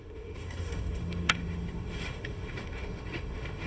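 Someone biting into and chewing a crispy breaded chicken tender, with faint crunching and one sharp click about one and a half seconds in, over a steady low hum in a car's cabin.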